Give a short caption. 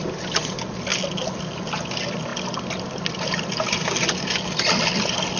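Water lapping and trickling against an aluminium boat hull over a steady low hum, with a few sharp knocks.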